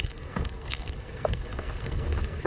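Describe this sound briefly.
Wind buffeting the microphone of a camera mounted on a windsurfing rig, a heavy continuous low rumble, with many sharp splashes and slaps of water against the windsurf board as it sails over chop.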